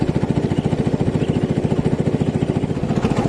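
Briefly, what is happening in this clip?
Small boat motor running steadily with a fast, even putter.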